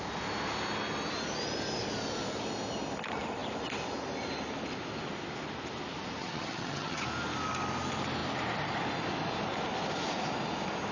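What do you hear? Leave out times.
Radio-controlled Flatout Cap 580 model aerobatic plane flying.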